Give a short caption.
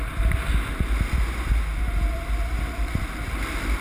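Wind buffeting the microphone of a skier's point-of-view camera during a downhill run, a heavy rumble mixed with the steady hiss of skis sliding over snow.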